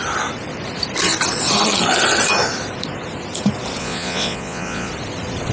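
A fishing rod being cast: a swish and the line hissing off the reel for about a second, cut short by a sharp click, followed by a few light clicks from the reel.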